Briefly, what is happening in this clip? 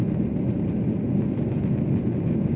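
Cabin noise of a Boeing 737-800 rolling out on the runway after touchdown.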